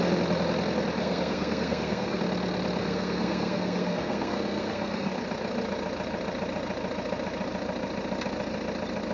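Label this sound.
tractor engine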